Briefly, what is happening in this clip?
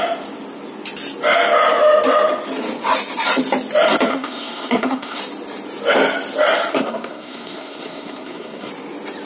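Metal spoon and steel spatula clinking and scraping against a frying pan as a potato-stuffed paratha is oiled and pressed while it fries, with a few short pitched sounds in between.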